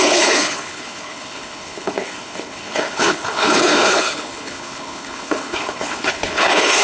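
Silk embroidery thread drawn through 11-count cross-stitch fabric: three long pulls, each under a second and about three and a half seconds apart, with small ticks of the needle between them.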